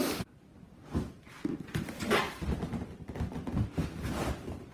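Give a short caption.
A large cardboard guitar box being handled, with irregular scrapes, knocks and rustles of cardboard as it is moved and laid down.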